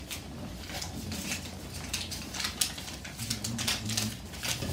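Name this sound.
rustling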